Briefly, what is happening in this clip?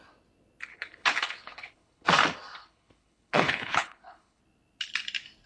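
A run of irregular sharp clicks and knocks, some single and some in quick clusters.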